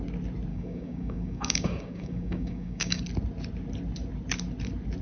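Lego bricks handled and pressed together by hand: a few sharp plastic clicks and small ticks, the loudest cluster about one and a half seconds in.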